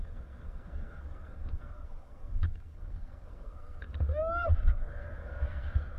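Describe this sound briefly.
An engine runs steadily at a constant pitch under a low wind rumble on the microphone.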